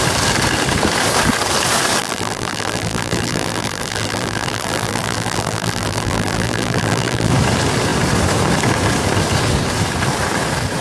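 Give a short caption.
Wind rushing over the camera's microphone during a downhill ski run, mixed with skis hissing and scraping on the snow. The noise is loud and steady, swelling and easing a few times.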